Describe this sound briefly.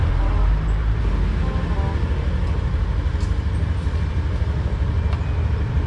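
Fuel-injected motorcycle engine idling steadily at a low idle of about 1,300–1,400 rpm, low enough that it dies on cold mornings.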